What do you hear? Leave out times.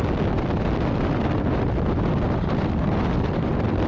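Freefall wind blasting over the microphone, a loud, steady rush heaviest in the low rumble.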